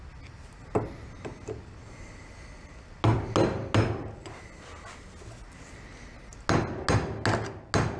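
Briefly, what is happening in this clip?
Hammer striking a brass rod held down inside an engine part clamped in a bench vise, driving out a stuck piece. There are two strikes.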